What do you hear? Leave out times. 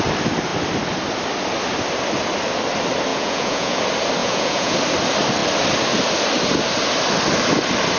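Baltic Sea surf breaking and washing up a sandy beach, with wind buffeting the microphone.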